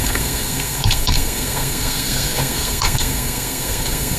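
Computer keyboard and mouse clicking: a handful of separate keystrokes and clicks spaced irregularly, the sharpest a little past two and a half seconds in.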